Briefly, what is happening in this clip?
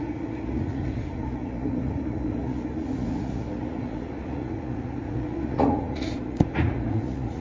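Steady mechanical hum of crane machinery lifting a rebar load, with a few held low tones.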